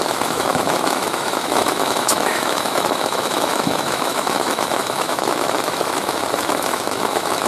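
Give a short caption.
Rain pattering on a tent and tarp, many close drops ticking through a steady hiss.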